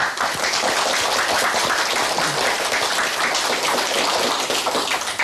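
Audience applauding: many hands clapping together, steady throughout and breaking off just before the end.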